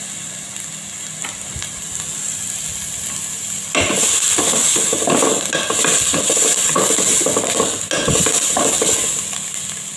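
Chopped onion and green chili sizzling in oil in a pot. About three and a half seconds in, a wooden spoon starts stirring them, adding louder quick scrapes and knocks against the pot that die down near the end.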